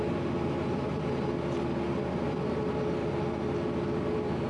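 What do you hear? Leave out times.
Steady hum and rush of an airliner cabin during deicing, with a few steady droning tones and no sudden events.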